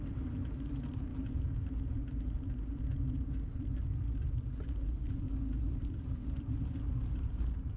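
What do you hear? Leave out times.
Steady low rumble of wind and road noise while riding on a road.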